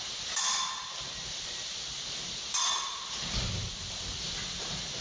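Steel fencing blades clashing three times, each a sharp clink with a short ring, with thuds of footwork on the piste about three and a half seconds in.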